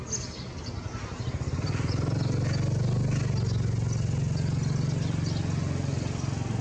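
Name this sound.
motorbike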